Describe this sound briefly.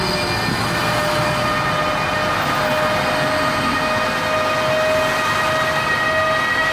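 Electric locomotive rolling slowly past at the head of a freight train, with a steady electric whine that creeps slightly up in pitch.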